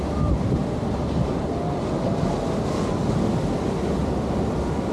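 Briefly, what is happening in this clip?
Surf breaking and washing up a sandy beach, a steady roar of waves, with wind buffeting the microphone.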